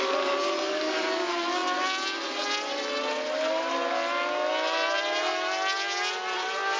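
Several Moto2 racing motorcycles' 600cc four-stroke engines running at high revs through a corner. Their overlapping engine notes glide up and down in pitch as the bikes accelerate out of the bend and pass by.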